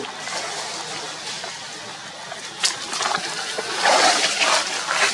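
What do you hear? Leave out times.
Irregular close-up rustling and crunching from macaques among dry leaf litter and food.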